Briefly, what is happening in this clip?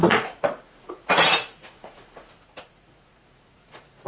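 Wooden mallet knocking tenoned rungs home into the double mortises of a wooden shelf frame, wood on wood.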